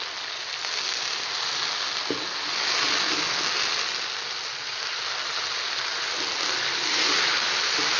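Hot oil with fried onion and garlic sizzling in a nonstick wok as raw chicken pieces go in and are stirred with a spatula. The sizzle gets louder from about two and a half seconds in, with one short knock just before.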